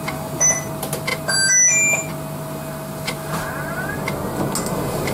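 Induction cooktop's touch control panel beeping as it is pressed, then a short chime of several notes stepping up in pitch about two seconds in as the heating switches on. A faint steady hum lies underneath.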